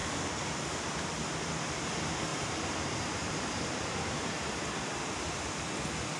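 Steady, even hiss with no other distinct sound.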